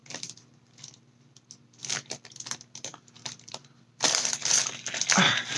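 Packaging crinkling and rustling as a parcel of molds is handled and unwrapped: light scattered rustles and clicks at first, then a louder, continuous crinkling from about four seconds in.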